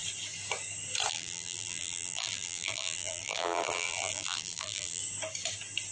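Carrot slices dropped by hand from a steel plate into a pot of boiled water: scattered sharp clicks and small plops, about a dozen at irregular intervals.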